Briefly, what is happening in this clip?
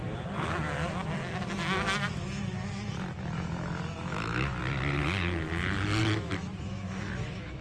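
Several motocross dirt bikes revving around the track, their engine pitch rising and falling as riders open and close the throttle and shift through the gears.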